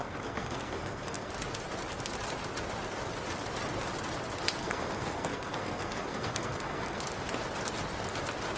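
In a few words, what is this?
rain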